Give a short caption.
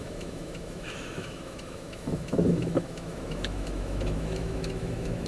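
Car turn-signal indicator ticking steadily inside the cabin over the low hum of the engine and road.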